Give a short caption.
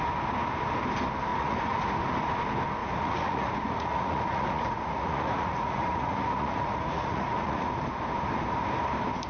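Regional passenger train running at speed, heard from inside the carriage: a steady rumbling rush of wheels on rail, with a constant mid-pitched whine held throughout.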